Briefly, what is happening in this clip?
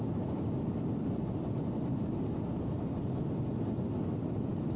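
Steady cabin noise inside an Airbus A330-300 airliner in flight: an even, low rush of engine and airflow noise.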